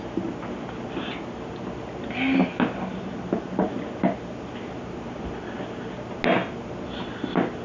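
Metal spoons knocking and clattering against the plastic inner panel of an open dishwasher door: about five sharp clacks spread through the middle and latter part, the loudest about six and a half seconds in.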